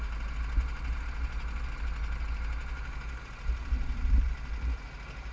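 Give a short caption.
Go-kart engines running at low speed as a line of karts rolls slowly round the track, heard over a heavy low rumble of wind and vibration on the kart-mounted camera.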